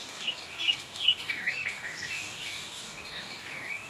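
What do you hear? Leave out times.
Nightingale singing in separate short phrases of rapid repeated notes and whistles, with brief pauses between phrases.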